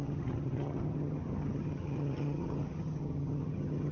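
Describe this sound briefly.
Can-Am ATV engine running close by, its pitch rising and falling with the throttle as the machine moves along.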